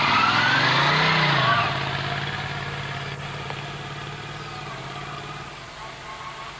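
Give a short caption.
A motorcycle engine pulling away.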